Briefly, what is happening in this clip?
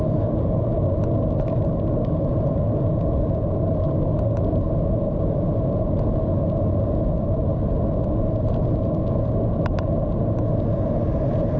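Wind buffeting the microphone and tyre noise from a bicycle in motion, a steady loud rumble, with a few sharp clicks or rattles from the bike.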